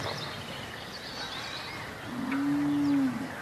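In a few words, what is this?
cow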